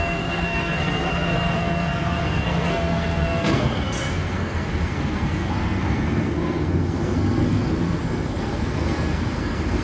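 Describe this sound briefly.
Tilt-tray tow truck running with a steady hum and whine.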